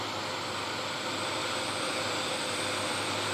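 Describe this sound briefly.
Diesel engines of heavy cargo trucks labouring up a steep grade.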